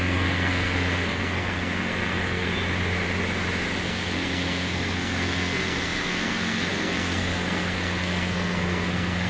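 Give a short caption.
Steady mechanical hum with a low drone, unchanging throughout.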